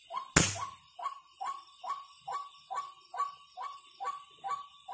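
An animal calling at night, repeating one short falling note about twice a second at a very even pace, over a faint steady whine. A single sharp click about half a second in is the loudest sound.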